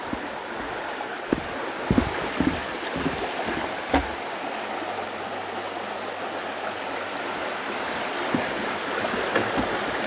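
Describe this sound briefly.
Steady rushing of a brook running over stones below a footbridge.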